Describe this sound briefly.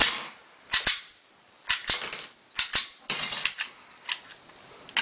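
Lego rubber-band pistol with a working blowback slide being fired again and again: a long run of sharp plastic clacks at uneven intervals, some in quick clusters.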